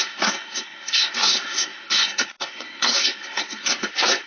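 Keys clicking on a laptop keyboard: an irregular run of quick taps with short pauses between them.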